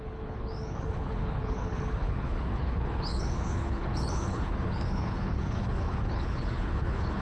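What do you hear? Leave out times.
Steady low rumble of city traffic.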